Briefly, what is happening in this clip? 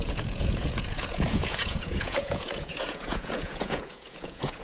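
Cyclocross bike riding over a leaf-covered dirt forest trail: tyres crunching dry leaves, with the frame and chain rattling and knocking sharply over bumps.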